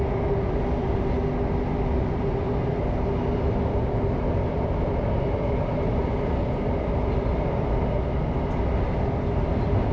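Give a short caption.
Singapore North East Line MRT train running at speed through a tunnel, heard inside the carriage: a steady rumble of wheels on rail with a steady motor hum.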